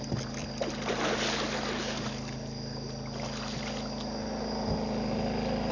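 A boat's steady low hum, with a few faint sharp clicks and some faint splashing as an arrow-shot snakehead struggles on the bowfishing line at the surface.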